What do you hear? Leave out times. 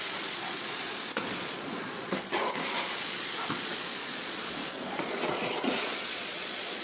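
Carpet-cleaning extraction wand spraying and sucking water through carpet: a steady, loud hiss and rush of suction with a high whistle over it, swelling and dipping slightly as the wand is worked back and forth.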